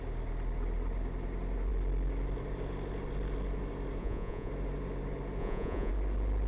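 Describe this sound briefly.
Car engine running at a crawl, a steady low rumble heard from inside the cabin through a dashcam's microphone.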